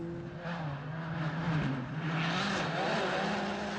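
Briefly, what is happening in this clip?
Rally cars, Mitsubishi Lancer Evolutions among them, driven hard along a stage one after another. Their turbocharged four-cylinder engines rev up and drop back repeatedly through gear changes, the pitch climbing and falling many times.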